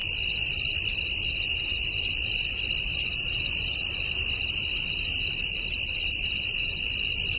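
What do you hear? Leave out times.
A chorus of crickets and other insects trilling at several high pitches, one of them pulsing rapidly and another in broken bursts, over a low background rumble.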